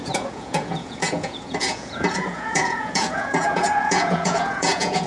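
Light, sharp clicks and taps of a steel knife blade on a metal comal as it nudges toasting allspice and cloves, with a few clicks standing out loudest. A chicken calls with a drawn-out, wavering cry from about two seconds in until near the end.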